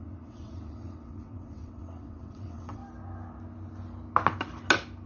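Steady low electrical room hum, then a cluster of sharp clicks and crinkling rustles about four seconds in, from things on the table being handled.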